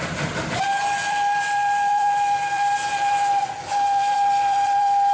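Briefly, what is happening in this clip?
Steam locomotive whistle blowing one steady note.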